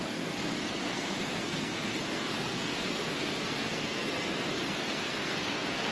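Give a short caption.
Steady rushing of a large waterfall, water pouring over a broad rock ledge.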